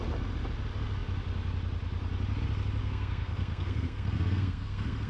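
Yamaha Ténéré 700 World Raid's parallel-twin engine running at low speed as the motorcycle rides a grassy dirt track, briefly louder about four seconds in.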